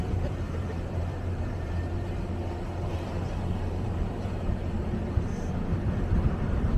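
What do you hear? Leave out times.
Steady low drone of a Ram 2500 pickup's Cummins diesel and its tyres driving up a mountain road, heard through an open window.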